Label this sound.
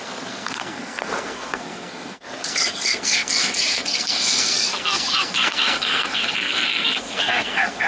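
songbird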